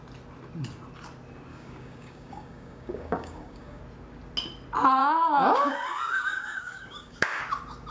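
A loud, wavering burst of laughter lasting about two seconds, starting about halfway through, after a few faint clicks at the table. A single sharp click follows near the end.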